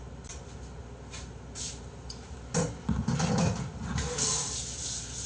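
Scattered light knocks and clatter of things being handled on a desk, busiest about three seconds in, then a steady hissing rustle over the last second and a half.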